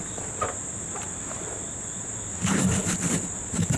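Steady high-pitched insect chorus, crickets by its sound, faint and unbroken. From about two and a half seconds in, a run of sharp clicks and knocks close to the microphone comes over it, the loudest near the end.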